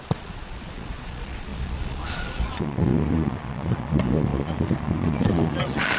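A football kicked hard from a free kick: one sharp thump about a third of a second in, with wind on the microphone. From about halfway, shouting voices.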